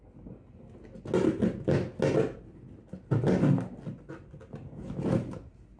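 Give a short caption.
A utility knife slitting packing tape on a cardboard box: irregular scratching and clicking of the blade on tape and cardboard.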